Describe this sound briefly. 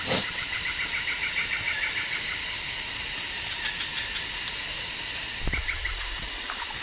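Tropical forest insects, cicadas and crickets, making a steady high-pitched drone with pulsing chirping calls coming and going, and a few faint clicks.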